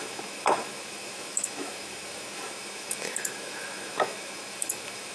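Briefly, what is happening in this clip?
Computer mouse clicks, several in quick pairs, scattered through quiet room tone, with a few soft knocks.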